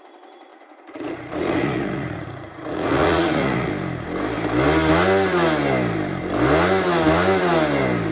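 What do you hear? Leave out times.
TVS Apache RTR 200 4V's single-cylinder engine on its stock exhaust, revved again and again while the bike stands still.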